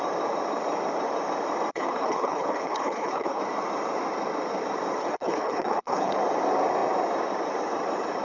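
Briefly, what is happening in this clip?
Idling truck engines and stopped traffic: a steady, even noise with no breaks.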